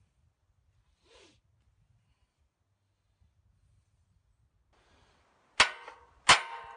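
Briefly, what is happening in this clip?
Steel-on-steel clanging as the ball end of a pressure-locked hydraulic quick coupler is slammed against a steel grapple frame to release the trapped pressure.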